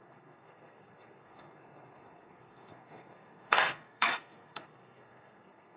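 Light taps and ticks as crushed nuts are sprinkled from a plate into a metal baking tin, then, about three and a half seconds in, two sharp clinks with a short ring of crockery knocking on a glass tabletop, followed by a couple of softer taps as the silicone spatula is taken up.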